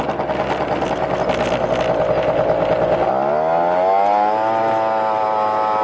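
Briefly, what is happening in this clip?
A Honda Tact AF24 scooter's 50cc two-stroke engine running under way, with loud intake noise from an aftermarket air cleaner. The note dips briefly a few times as the throttle eases off.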